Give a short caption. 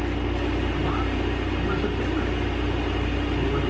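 Window air conditioner running with a steady, unchanging low hum and drone.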